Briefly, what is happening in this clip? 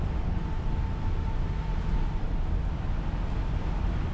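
Inside the cab of an Isuzu Erga route bus driving on a rain-soaked road: steady engine and drivetrain rumble with the hiss of tyres on wet tarmac and a faint steady whine.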